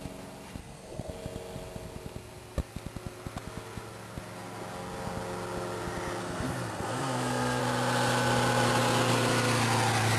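A road vehicle's engine hums steadily, with a few light clicks. Over the last few seconds a vehicle comes closer along the road and grows loud, its engine tone and tyre noise swelling to a peak near the end.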